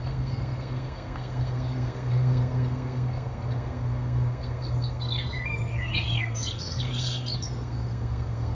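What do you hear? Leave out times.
Garden birds singing.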